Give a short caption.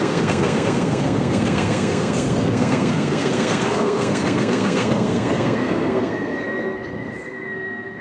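Norfolk Southern intermodal freight train's trailer-on-flatcar cars passing close by, loud, steel wheels clattering over the rail joints.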